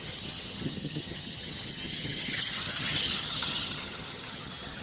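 Tamiya Mini 4WD car running on concrete, its small electric motor and gears giving a thin, high hiss-like whir that swells about three seconds in, over a steady low rumble.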